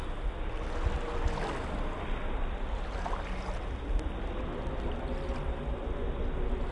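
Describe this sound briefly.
Shallow surf washing over wet sand and draining back, a steady rush of water with a low wind rumble on the microphone.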